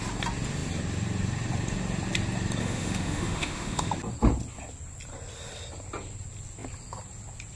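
Mouth-close chewing of raw beef, wet and clicky, with one sharp knock just before the middle. After the knock it turns quieter, with only faint soft clicks.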